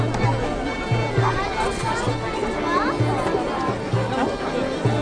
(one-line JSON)
{"title": "Kraków, Zakrzówek", "date": "2011-06-05 17:30:00", "description": "Modraszkowy Zlot na Zakrzówku / environmental protest against developing one of the most beautiful green areas in Kraków into a gated community for 6000 inhabitants.", "latitude": "50.04", "longitude": "19.90", "altitude": "227", "timezone": "Europe/Warsaw"}